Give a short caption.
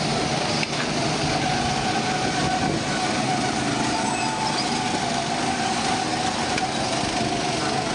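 Go-karts running around a track: a steady engine drone with one held tone over it.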